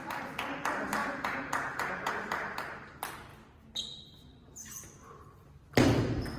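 Table tennis rally: quick, even clicks of the ball on bats and table, about four or five a second, over hall noise. The rally stops about three seconds in, and a loud thud comes near the end.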